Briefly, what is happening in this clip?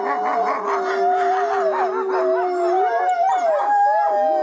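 Gray wolf pack howling in chorus: several long, overlapping howls rising and falling in pitch.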